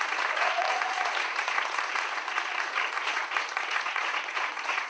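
Theatre audience applauding steadily, a dense clapping from the whole house.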